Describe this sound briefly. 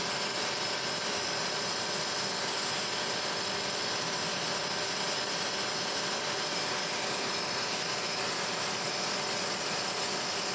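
Propane hand torch burning with a steady rush, its flame played on a cast aluminum part being heated for soldering, with a propane camp-stove burner running beneath.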